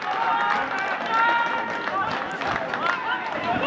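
Several voices calling and shouting at once across an outdoor football pitch, overlapping so that no words stand out, with a few sharp knocks among them.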